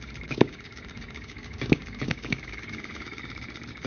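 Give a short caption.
OKMO B01 3.4 cc four-stroke petrol hit-and-miss model engine running on its governor.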